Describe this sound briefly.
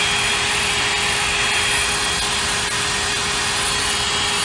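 Brushless cordless drill running steadily with a constant whine, spinning a long shaft inside the pintle hitch sleeve.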